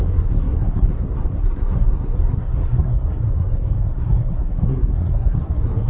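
Steady low rumble of a car driving at speed on the motorway: engine and road noise.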